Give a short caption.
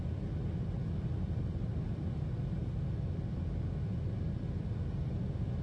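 Boeing 737-800 cabin noise heard from a window seat over the wing during climb-out after takeoff: a steady low rumble of the CFM56-7B jet engines and airflow, unchanging throughout.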